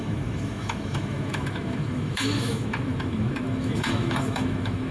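Piezo igniter of a portable butane cassette stove clicking as it is lit: a few sharp single clicks a second or more apart, the loudest about two and a half seconds in.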